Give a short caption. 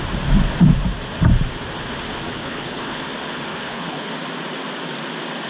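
Shallow creek water running over rocks, a steady rushing hiss.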